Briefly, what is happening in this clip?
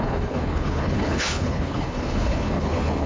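Tow truck engine running at a raised 1100 rpm to drive the PTO hydraulic pump while the flatbed tilts up: a steady low drone.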